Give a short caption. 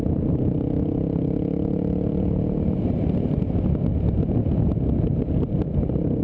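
Dirt bike engine running and revving, its pitch rising and falling again and again over a dense low rumble, heard through the rider's helmet-mounted camera.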